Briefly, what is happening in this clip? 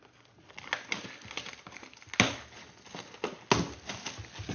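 Hands opening a cardboard trading-card hobby box and handling its foil-wrapped packs: irregular crinkling of foil wrappers and cardboard.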